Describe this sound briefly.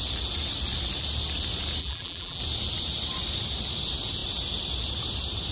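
Cicadas droning in chorus.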